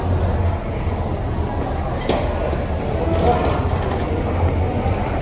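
Airport terminal concourse ambience: a steady low hum with faint, distant voices of travellers in a large hard-floored hall.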